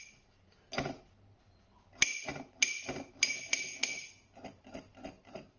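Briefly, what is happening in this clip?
Small electric push solenoid clacking as its plunger snaps in and out under radio control.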